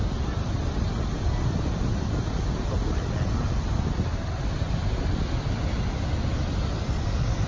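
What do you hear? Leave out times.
Steady, loud rush of Niagara Falls' water plunging into the gorge, an unbroken noise heaviest in the low end.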